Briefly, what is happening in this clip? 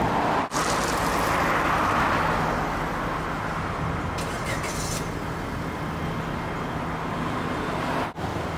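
Road traffic: cars passing by, two of them swelling up and fading away, over a steady hum of traffic.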